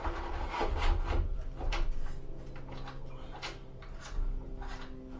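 A 14-inch Celestron telescope's dovetail bar scraping and rubbing as it is slid along an iOptron CEM70 mount's saddle, with several short knocks and clicks among the rubbing.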